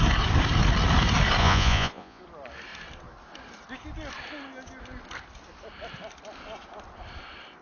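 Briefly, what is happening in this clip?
Strong wind buffeting the camera microphone in a snowstorm, a loud, uneven rumble.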